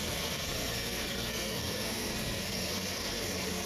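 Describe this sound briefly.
Rolls-Royce Trent XWB turbofan running steadily: an even rushing noise with a faint high whine.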